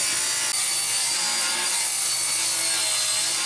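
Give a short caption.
Table saw ripping a sheet of plywood: the motor and blade run steadily under load through the cut.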